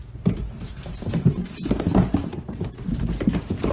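A litter of young puppies scrabbling in a plastic tub, their claws scratching and tapping on the plastic, with a few short high squeaks and whimpers.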